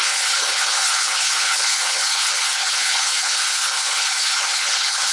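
Onion and garlic sauteing in olive oil in a saucepan, giving a soft, steady sizzle.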